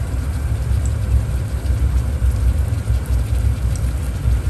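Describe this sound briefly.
Ginger slices frying gently in hot oil, a faint crackle with a few small pops over a steady low hum.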